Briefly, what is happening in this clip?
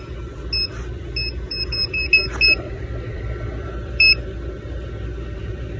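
Handheld metal detector beeping as its search coil sweeps back and forth over a buried metal target: short, high-pitched beeps, a couple on their own.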